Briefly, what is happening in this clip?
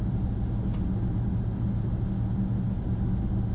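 Airbus A400M's four Europrop TP400-D6 turboprops with eight-bladed propellers, heard from inside the aircraft on approach: a loud, steady drone with a low propeller hum.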